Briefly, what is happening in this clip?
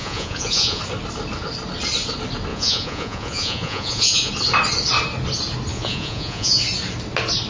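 Small birds chirping in the background.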